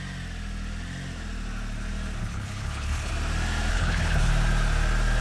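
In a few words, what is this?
motorcycle engine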